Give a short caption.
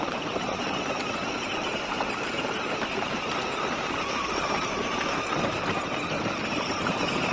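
Battery-powered ride-on toy tractors driving over gravel: a steady whine from their electric motors and gearboxes over the crunch of plastic wheels on loose stones.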